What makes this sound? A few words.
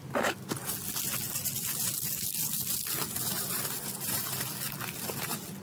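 plastic wrapping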